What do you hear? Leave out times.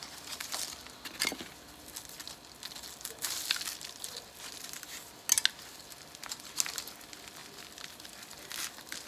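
Gloved hands pulling apart a camellia root ball: irregular crackling and tearing of soil and fibrous roots, with a few sharper clicks.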